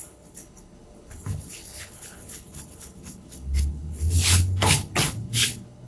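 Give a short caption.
Rubber eraser rubbing over paper to erase pencil lines, faint.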